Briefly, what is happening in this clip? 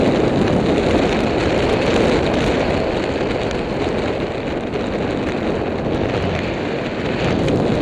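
Wind rushing over a camera microphone in gliding flight under a tandem paraglider: a steady rush that swells and eases a little, with no engine.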